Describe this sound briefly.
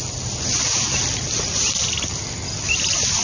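Steady, high-pitched trilling of crickets in grass.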